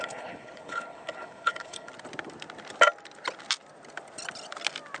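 Scattered light clicks and knocks of people working with tools inside a wooden kiln shed, with a sharper knock about two and a half seconds in.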